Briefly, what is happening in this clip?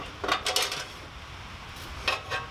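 Sheet-metal exhaust heat shield clattering and scraping against the truck's frame and exhaust pipe as it is worked loose and pulled down: a string of irregular metallic knocks and rattles.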